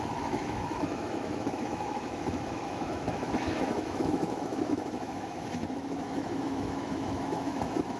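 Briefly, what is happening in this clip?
The motorcycle engine of a motorodillo, a home-built rail car running on rollers, pulling steadily as the car rolls along the railway track, with light clatter from the rails.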